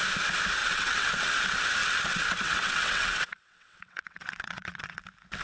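Waterfall water rushing and pouring right onto and around an action camera, a loud steady rush. About three seconds in it cuts out abruptly to a much quieter stretch with scattered crackles and pops, and the rush comes back near the end.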